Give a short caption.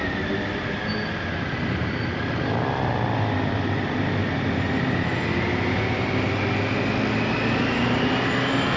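Triumph motorcycle engine running under way, with wind noise over the bike.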